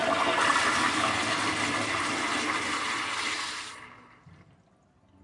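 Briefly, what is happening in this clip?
Commercial toilet with an exposed flushometer valve flushing.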